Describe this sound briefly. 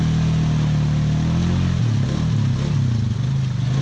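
ATV engine revving hard under load as the quad churns through a deep mud hole, bogged down, its pitch rising and falling with the throttle.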